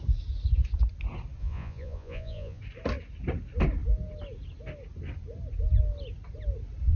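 A bird calling a quick run of short, arched notes, about two a second, which sound like "gigi gigi", with thinner chirps above them. Under it runs a low rumble, with two sharp knocks around the middle.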